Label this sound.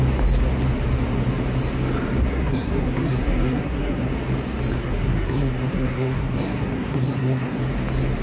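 copier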